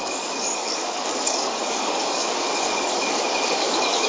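Natural outdoor ambience: a steady hiss with a thin, high, steady whine, and a few short high chirps in the first second.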